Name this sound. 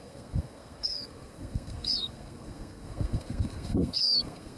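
bird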